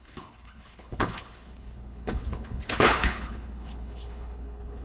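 Garage entry door being opened and walked through: a latch click about a second in, then knocks, the loudest about three seconds in. A steady low hum comes in with the first click.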